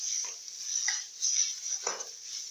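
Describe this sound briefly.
Metal spatula scraping and stirring chopped chicken and chili paste in a stainless steel pan.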